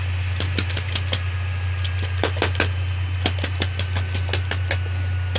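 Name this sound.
spray bottle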